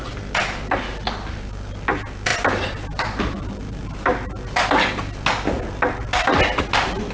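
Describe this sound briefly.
Table tennis rally.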